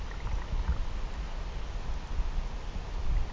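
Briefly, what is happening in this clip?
Outdoor ambience: wind gusting on the microphone as an uneven low rumble under a steady hiss.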